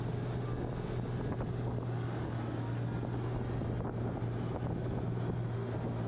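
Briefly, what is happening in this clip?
Motorboat engine running steadily.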